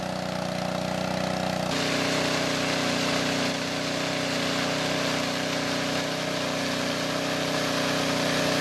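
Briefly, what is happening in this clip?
Small engine-driven water pump running steadily at a constant speed while it pumps water out of the stream.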